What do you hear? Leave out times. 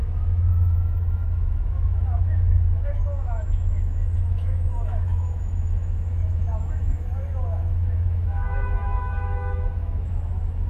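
Busy city street.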